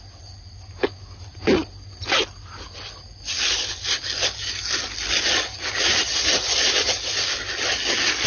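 A few sharp crunching clicks, then from about three seconds in a continuous crinkling rustle close to the microphone. A faint, steady, high insect drone runs underneath.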